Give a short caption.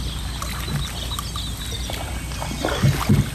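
Canoe paddles dipping and stroking through calm canal water, with a few sharp knocks of paddle against the canoe's hull, over a steady low rumble.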